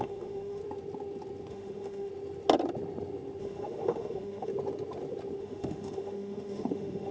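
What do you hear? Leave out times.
Water running from a handheld shower head into a camper van washbasin as hair is rinsed, under a steady hum, with a few sharp knocks and splashes.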